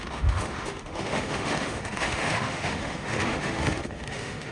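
Crinkling and rustling of a large silver plastic groundsheet being handled and spread out on the ground, a continuous crackly rustle.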